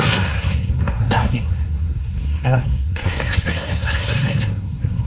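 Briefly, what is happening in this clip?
Water splashing and pouring into a plastic basin in several separate bursts, over a steady low hum.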